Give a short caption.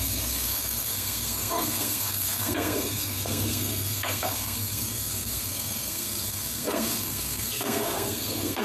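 Sweet corn kernels coated in flour, cornflour and chilli powder deep-frying in hot oil, a steady sizzle. A metal slotted spoon stirs them and scrapes and knocks against the pan now and then.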